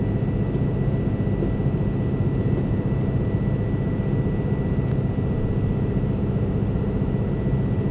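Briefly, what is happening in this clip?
Steady drone of industrial machinery, with a constant high-pitched whine over a low hum.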